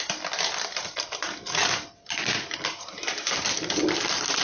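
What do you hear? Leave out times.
Small scissors snipping through a plastic postal mailer: a quick run of sharp clicks and crisp plastic crinkling.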